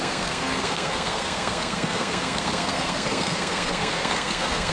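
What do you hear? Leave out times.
Small mountain creek running over mossy rocks and splashing down two little cascades: a steady rush of water.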